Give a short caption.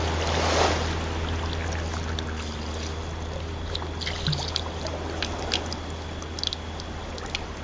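Tea pouring and trickling from a teapot into a cup, over a steady low hum that fades. Scattered light ticks run through it.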